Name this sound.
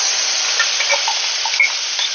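frying paste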